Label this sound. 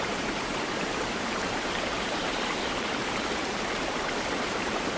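room noise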